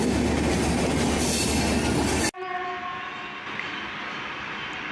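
A passenger train passes close by with a loud, dense rumble of wheels and coaches, which cuts off abruptly about two and a half seconds in. A brief horn then sounds, and after it comes a much quieter, steady background as an electric locomotive approaches from a distance.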